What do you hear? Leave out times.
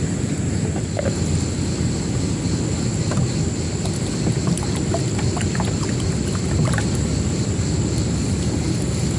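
Insects trilling steadily in high, even pulses.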